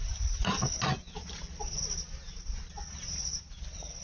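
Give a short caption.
Chickens clucking, with a steady high chirping of insects that comes and goes.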